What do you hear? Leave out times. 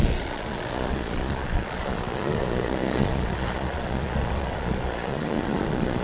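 Sea surf breaking against rocks, with gusty wind buffeting the microphone.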